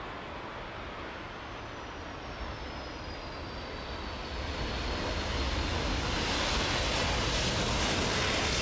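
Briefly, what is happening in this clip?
Boeing 767 airliner's Rolls-Royce RB211 jet engines running steadily on final approach.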